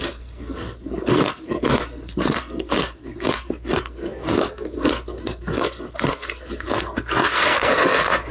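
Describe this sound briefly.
A person biting and chewing powdery, refrozen crushed ice, with many sharp crunches in quick, irregular succession.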